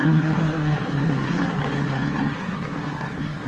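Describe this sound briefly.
A small boat's motor running steadily with a low hum.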